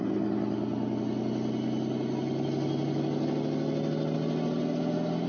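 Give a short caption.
Challenger 1 tank engine sound played by a Clark TK80 sound module through the speaker of a 1/16 RC tank.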